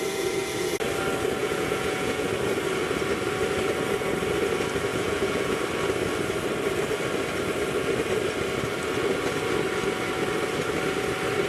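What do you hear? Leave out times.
Fire-extinguisher waste-oil stove burning under forced draught from a blower pipe.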